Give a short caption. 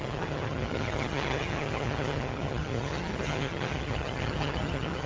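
Freight train's tank cars and covered hoppers rolling slowly across a bridge.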